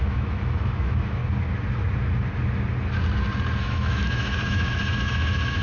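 Electric motor of a YoLink smart water-valve actuator starts about three seconds in with a steady whine, turning the main water shutoff valve toward closed. A low steady hum runs underneath.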